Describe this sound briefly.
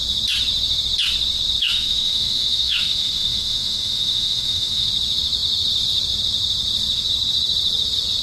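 Steady high insect drone under bird calls.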